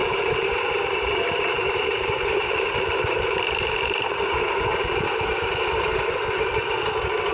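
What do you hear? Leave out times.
Steady drone of a boat engine carried through the water and heard underwater.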